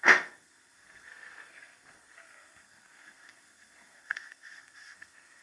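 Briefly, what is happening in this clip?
Small metallic clicks and scrapes of a steel pick and a valve spring compressor as collets are worked into the spring retainer on a Triumph T120R cylinder head. Several sharper clinks are scattered through, and a faint steady high whine runs underneath.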